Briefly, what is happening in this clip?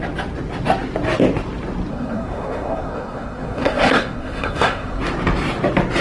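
Unboxing and handling sounds.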